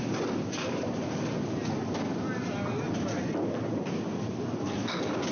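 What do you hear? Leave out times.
Candlepin bowling alley noise: balls rolling along the wooden lanes in a steady rumble, with pins clattering and knocking now and then.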